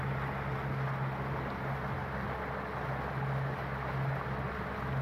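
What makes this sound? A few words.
outboard motor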